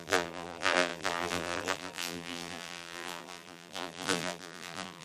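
Rustling and soft bumps of a bunch of balloons being carried, the large foil balloons crinkling against each other and the latex ones. The noises come irregularly, several in the first two seconds and again near the end.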